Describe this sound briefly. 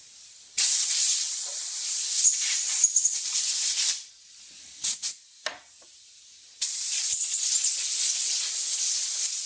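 Compressed-air blow gun blasting air.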